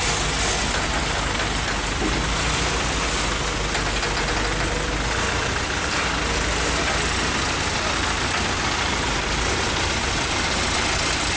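Heavy vehicle's diesel engine running steadily, with a few sharp clicks and knocks over it, the clearest about three and a half to four and a half seconds in and again about eight and a half seconds in.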